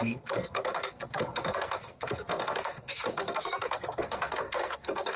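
Honda Grand single-cylinder four-stroke engine being turned over by hand on the kick-start lever, in repeated strokes with a dense clicking and clattering of the kick-start ratchet and gears. The engine is cranked without running, to check that the oil pump is driven and pumping.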